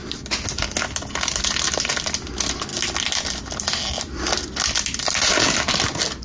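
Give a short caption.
Foil wrapper of a baseball card pack being torn open by hand and crinkled as it is peeled back off the cards.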